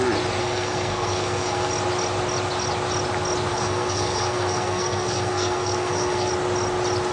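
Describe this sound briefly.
Dairy cows mooing.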